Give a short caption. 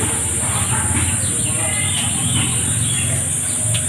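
Outdoor rural ambience: a steady high-pitched insect drone with faint, scattered bird chirps and a low hum underneath.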